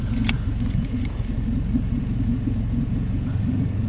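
Small outboard motor idling with a steady low rumble, its firing pulses even and unchanging. A single short click about half a second in, with a few faint ticks after it.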